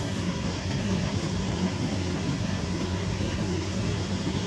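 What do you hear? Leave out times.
A steady, low mechanical hum that runs unbroken.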